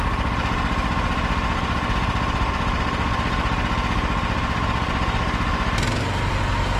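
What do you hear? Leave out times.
Small petrol engine of a Frontier OS27 portable bandsaw mill running steadily.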